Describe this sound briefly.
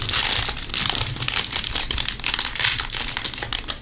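Plastic wrapping crinkling and tearing in irregular surges as a trading-card box and packs are unwrapped.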